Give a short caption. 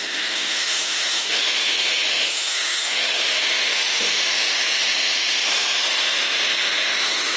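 Handheld power sander with an abrasive disc grinding an aluminium alloy wheel rim, smoothing down the welded repair.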